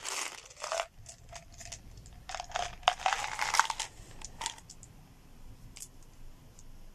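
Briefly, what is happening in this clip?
Plastic bottle of Mentos gum being opened and handled. A couple of short spells of rustling come first.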